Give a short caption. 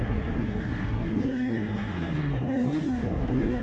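Fuel-injected single-cylinder two-stroke engine of a 2023 KTM 300 XC dirt bike being ridden hard, its revs rising and falling over and over through throttle blips and gear changes.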